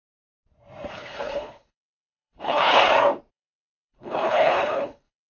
sliding glass on wood
Glass slidind on a wooden table.
move, sliding